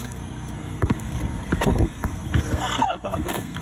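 Several sharp thumps at irregular intervals over a steady low hum, with a short voice sliding in pitch a little before three seconds in.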